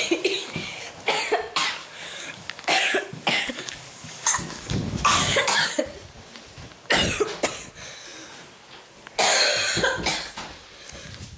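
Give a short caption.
A boy's coughing fit, set off by a glass of cola: many coughs in irregular clusters with short gaps between them.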